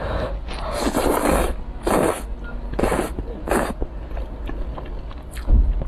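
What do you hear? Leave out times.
Close-miked slurping of saucy noodles.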